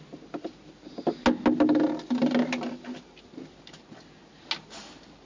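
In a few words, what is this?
plastic bottle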